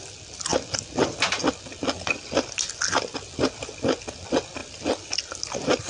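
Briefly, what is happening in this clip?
A person eating close to the microphone.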